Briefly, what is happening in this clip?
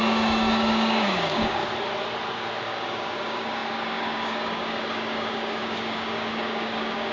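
A heat gun switched on with a sudden steady whir.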